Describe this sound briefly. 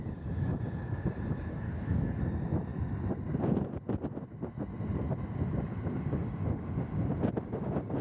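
Wind buffeting the microphone over the rumble of a moving vehicle, a rough, fluctuating noise with a few brief dips.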